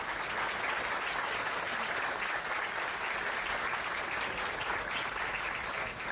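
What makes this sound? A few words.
applause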